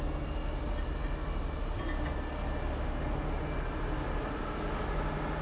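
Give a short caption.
Heavy diesel engines of rotator tow trucks running steadily, with a low rumble and a steady drone, and a few sharp metallic clinks.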